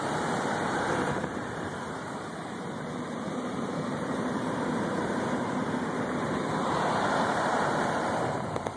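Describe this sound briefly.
Car driving at road speed, heard from inside the cabin: a steady rush of tyre and wind noise.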